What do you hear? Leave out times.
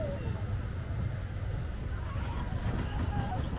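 Outdoor amusement-park ambience.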